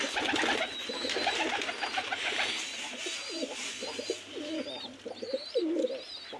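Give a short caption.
Domestic pigeons cooing over and over.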